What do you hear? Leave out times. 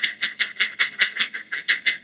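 Great blue heron chicks giving rapid, clacking food-begging calls in long runs.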